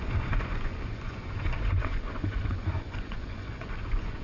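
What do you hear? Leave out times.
Mountain bike descending a dirt trail at speed: wind buffeting the camera's microphone over the tyres running on dirt, with scattered knocks and rattles from the bike over bumps.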